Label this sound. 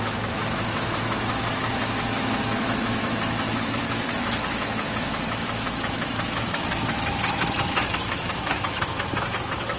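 diesel engine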